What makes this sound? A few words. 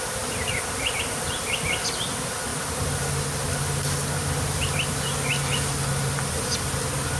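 honey bees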